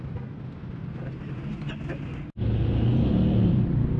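Steady low rumble of street and vehicle noise around a roadside repair shop, with a few faint clicks. It drops out for an instant about two and a half seconds in and comes back louder.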